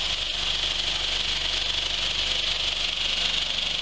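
Vibrating-screen coffee bean sorting machine running steadily: a loud, even motor hum under a continuous rattling hiss of green coffee beans shaking across the wire-mesh sieves.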